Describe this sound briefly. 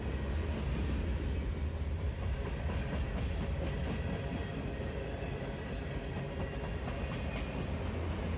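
Mixed freight cars of a manifest train rolling past close by: a steady heavy rumble of steel wheels on rail, with clickety-clack of wheel sets over rail joints and at times a wheel squeal.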